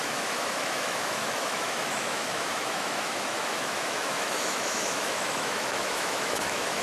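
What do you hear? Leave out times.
Steady rush of a mountain river running over rocks in the gorge below, an even hiss.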